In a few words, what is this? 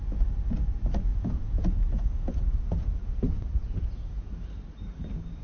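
footsteps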